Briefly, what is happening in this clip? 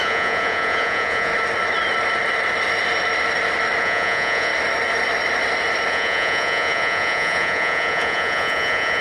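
GB Railfreight Class 69 diesel locomotive, with its EMD 710 engine, running as it creeps in at low speed, with steady high-pitched whining tones, some slowly rising in pitch.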